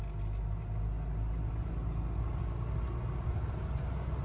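Mahindra Scorpio's engine running, a steady low rumble.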